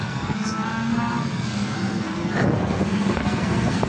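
Several motor vehicle engines running at once at a banger racing meeting: a steady low drone that becomes rougher and a little louder about halfway through.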